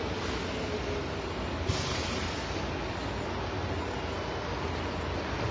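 Steady low rumble and hiss of background noise, with a brief sharper hiss about two seconds in.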